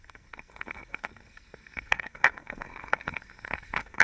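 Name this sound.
skis on snow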